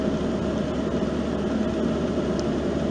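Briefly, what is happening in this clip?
Steady road and engine noise heard inside a car's cabin while driving at an even speed on asphalt: a continuous low rumble of tyres and engine that stays level throughout.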